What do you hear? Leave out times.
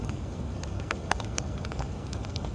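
Water drops falling from wet foliage after rain.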